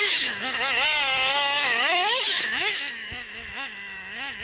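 Traxxas Slayer nitro RC truck's small two-stroke TRX 3.3 engine, its pitch swinging up and down in quick revs under the throttle. It grows fainter about three seconds in as the truck drives off.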